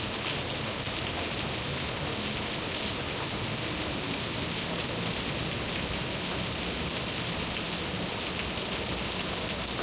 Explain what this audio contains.
Medium Rain Ambience edlarez vsnr
Medium Rain ambience _edlarez vsnr
raining, rain, weather, ambience, medium